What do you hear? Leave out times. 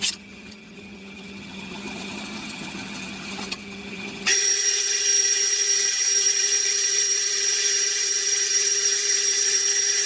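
Scattered clicks and knocks over a steady low hum.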